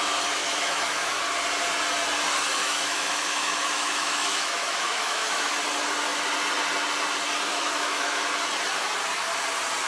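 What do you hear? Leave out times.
Hair dryer running steadily, blowing wet poured paint across a tabletop.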